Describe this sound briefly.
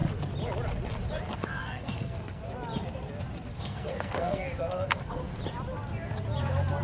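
Hoofbeats of a horse cantering and jumping on sand arena footing, over indistinct voices and a low steady hum.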